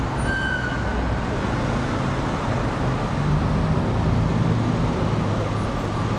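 Road traffic on a busy city street: cars and trucks passing in a steady rush of engine and tyre noise.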